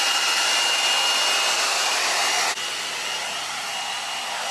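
One-step hot-air brush (a hair dryer brush) running, a steady rush of air with a thin high whine over it. The sound drops suddenly to a quieter level a little after two seconds in.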